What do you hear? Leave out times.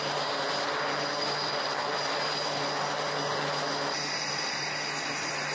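Jet engine noise on an aircraft carrier flight deck during flight operations: a steady running sound with a high whine over a low hum.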